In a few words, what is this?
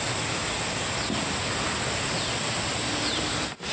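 ambience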